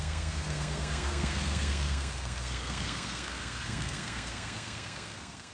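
Heavy rain pouring down on a lawn and garden, a steady hiss, with a low rumble in the first couple of seconds. The rain fades out near the end.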